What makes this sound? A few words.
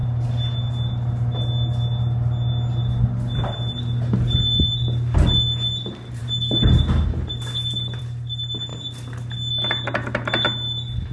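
fire alarm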